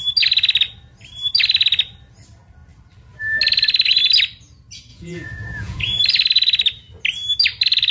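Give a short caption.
Female tailorbird (prenjak) calling: runs of three to five short, high chirps in quick succession.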